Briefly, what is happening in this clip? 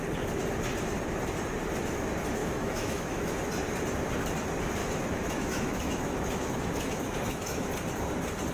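Vintage stationary engines and exhibit machinery running together, a steady, dense mechanical clatter of rapidly repeating knocks.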